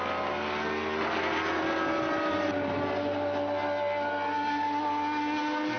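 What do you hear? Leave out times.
Classic 1980s Formula 1 cars' Ford Cosworth V8 engines running at racing speed. The engine note rises and falls several times through gear changes as the cars pass on track.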